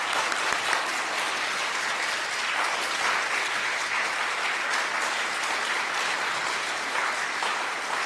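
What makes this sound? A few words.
applause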